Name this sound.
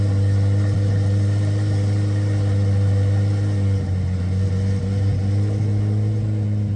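car engine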